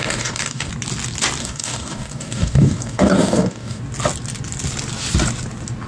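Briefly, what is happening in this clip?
Clear plastic bags crinkling and rustling as they are handled and unpacked, with a few knocks of cardboard boxes being moved in the shipping carton.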